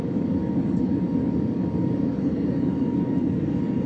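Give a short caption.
Airbus A321neo's engines and rushing air, heard inside the passenger cabin during the climb after takeoff: a steady low rumble with a thin steady whine above it.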